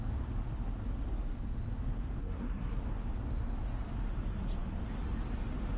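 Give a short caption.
Steady city street traffic noise heard from a moving bicycle: car engines and tyres on the road.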